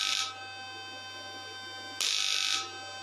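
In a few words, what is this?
fish shocker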